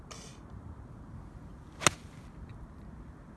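A golf wedge strikes a ball off fairway turf with a single sharp click about one and a half seconds in.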